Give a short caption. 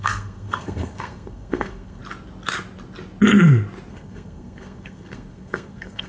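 A small dog chewing and crunching on a large raw carrot: irregular crisp crunches and bites, with a handful of louder knocks in between.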